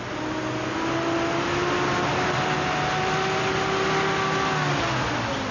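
SUV engine running under load as the vehicle drives, its pitch climbing slightly and then dropping near the end as it eases off, over a steady rush of tyre and road noise.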